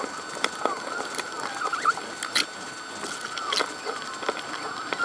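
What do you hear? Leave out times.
Hard plastic parts of a toy's shell being handled and fitted together: scattered clicks and knocks with short squeaks of plastic rubbing on plastic. A faint steady high whine runs underneath.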